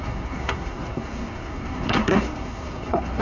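A few light clicks and taps on a wooden tabletop, with two sharper clicks about two-thirds of the way through. Near the end a black plastic scratcher tool starts scraping the latex coating off a scratch-off lottery ticket in quick, rapid strokes.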